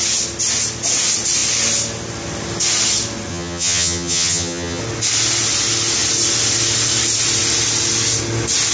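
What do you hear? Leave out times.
Gravity-feed paint spray gun hissing as it lays down a top coat, cutting in and out as the trigger is squeezed and released on each pass.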